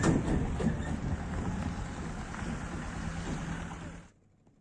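Wind rushing over the microphone and road noise from a moving motorcycle on a rough gravel road. The noise eases a little, then cuts off suddenly a little after four seconds in.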